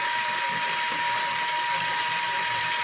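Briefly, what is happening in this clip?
Motor-driven Lego Technic mechanism running: a steady high whine from the electric motor over the whirr and light ticking of plastic gears and the Reuleaux-triangle cam turning in its square frame.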